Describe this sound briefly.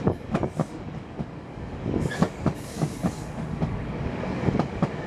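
GO Transit bilevel coaches rolling out of a station, their wheels clicking over rail joints in a regular clatter.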